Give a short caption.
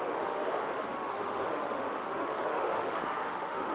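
Steady rush of wind and propeller noise on the onboard camera microphone of an FPV aircraft in flight, with a few brief low thumps of wind buffeting.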